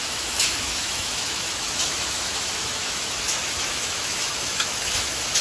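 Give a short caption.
Heavy rain pouring onto a grass lawn and driveway: a steady hiss with scattered sharper ticks of single drops striking close by.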